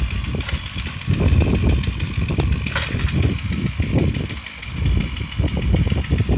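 An engine running steadily at an even speed, with uneven gusts of wind rumbling on the microphone.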